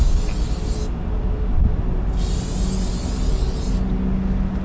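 Aerosol spray-paint can hissing in two bursts of about a second and a half each, as strokes are sprayed onto a wall.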